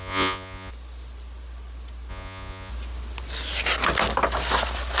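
A large picture-book page being turned: paper rustling and crackling in several short bursts, starting about three and a half seconds in, after a quiet stretch with a low steady hum.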